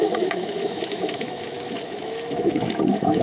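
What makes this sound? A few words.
diver bubbles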